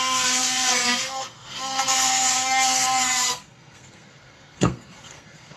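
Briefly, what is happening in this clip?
Cordless oscillating multi-tool buzzing steadily as it cuts away expanding spray foam packed around lithium battery cells.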